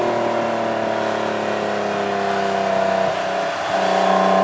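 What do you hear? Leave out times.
Exhaust note of a 1998 Acura NSX-T's V6 through a GT lightweight exhaust, heard from the rear bumper while driving.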